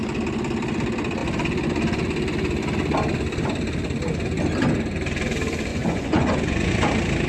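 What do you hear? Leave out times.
Tractor diesel engines running steadily.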